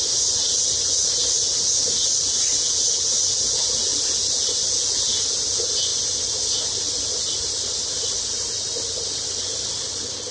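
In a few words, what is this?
insects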